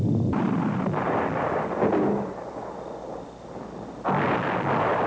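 Roar of a solid-fuel anti-ballistic interceptor missile launching, starting abruptly about half a second in and easing after about two seconds. A second sudden, loud blast of launch noise comes about four seconds in as a missile leaves its silo launch cell.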